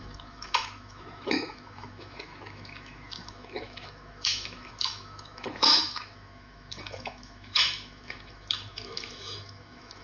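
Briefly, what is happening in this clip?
Close-miked wet eating sounds of semo fufu and spinach soup: chewing and lip-smacking, with fingers squishing in the soup.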